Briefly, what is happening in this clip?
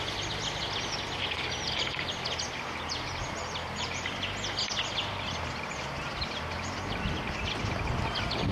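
Small birds chirping and twittering continuously over faint outdoor background noise.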